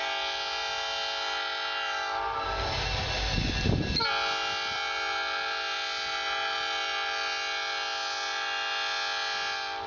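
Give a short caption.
Locomotive warning horn blowing the grade-crossing signal: two long blasts, a short one and a final long blast whose pitch drops as the train passes. After it comes the rumble and clickety-clack of the train's wheels on the rails as the steam locomotive and coaches roll by.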